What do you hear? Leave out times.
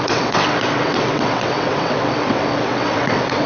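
Hands patting and turning a hollow clay rattle form: a scatter of faint soft taps.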